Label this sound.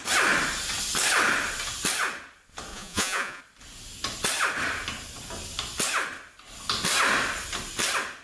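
power tool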